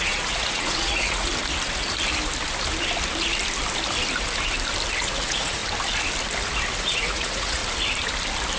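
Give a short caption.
A small stream trickling and babbling, faint and steady, with many small splashy gurgles.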